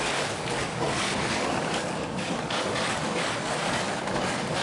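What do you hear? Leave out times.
Vintage streetcar, car 23 built in 1906 by the John Stephenson Company, running along its track, heard from inside the wooden car: a steady rumble of wheels on rails with constant clicking and rattling.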